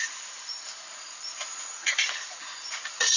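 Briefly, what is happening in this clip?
Metal spoons and forks clicking and scraping against steel plates as noodles are eaten, in short irregular clinks.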